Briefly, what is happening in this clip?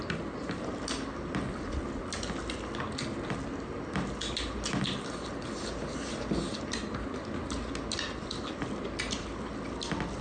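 Close-up eating sounds of a mukbang: chewing, lip smacks and fingers working rice on a plate, heard as many short, sharp clicks throughout.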